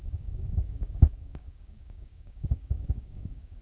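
Low, dull thumps over a rumble: the loudest comes a little past a second in, and two more come close together near three seconds.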